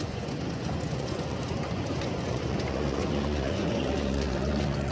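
Steady street traffic noise with the hiss of a gas wok burner under fried rice. A passing engine swells louder about three seconds in.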